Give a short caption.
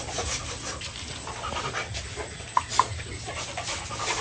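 Rottweiler puppies panting.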